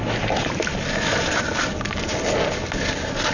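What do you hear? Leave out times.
Soft sand-cement blocks crushed and crumbled by hand in a basin of water: irregular gritty crackling and crunching as the chunks break apart.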